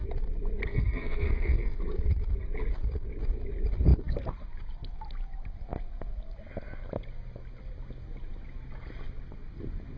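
Pool water sloshing and splashing around a swimmer: a dense, muffled rumble heard with the microphone underwater, which about halfway through gives way to lighter, scattered splashes and drips heard above the surface.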